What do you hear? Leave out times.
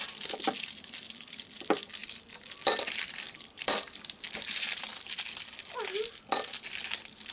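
Cellophane candy wrappers crinkling continuously as peppermint hard candies are unwrapped by hand, with frequent sharp clinks of the candies dropping into glass wine glasses.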